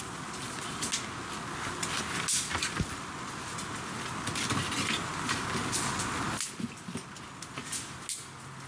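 Wooden poles and sticks knocking and clacking against each other in a series of sharp, irregular knocks as they are handled and fitted into a stick wall, over a steady hiss that drops away about two-thirds of the way through.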